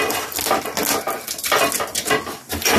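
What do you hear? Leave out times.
Velcro straps and the fabric laundry bag being handled and wrapped around an aluminium frame bar.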